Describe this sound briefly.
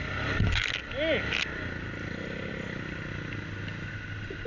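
ATV engine running at low trail speed.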